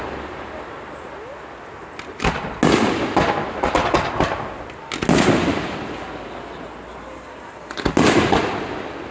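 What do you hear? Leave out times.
Aerial firework shells bursting, each a sharp bang that echoes and fades.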